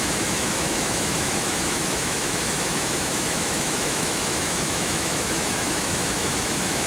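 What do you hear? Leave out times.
Heavy downpour in a rainstorm: a dense, steady hiss of falling rain that does not let up.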